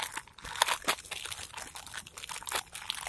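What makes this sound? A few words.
packaging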